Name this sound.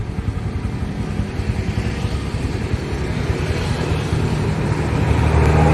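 motorcycle engine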